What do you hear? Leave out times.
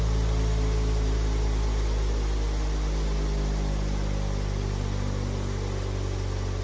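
WEN 8-inch bench grinder running, its motor and two grinding wheels giving a steady hum. The wheels are still a little out of true, so some vibration remains.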